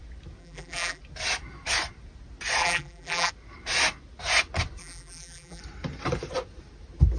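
Hands rubbing and smoothing a sheet of Hollytex polyester fabric down over solvent-damp comic-book pages: about nine short brushing strokes, roughly two a second, then softer rustling and a low thump near the end.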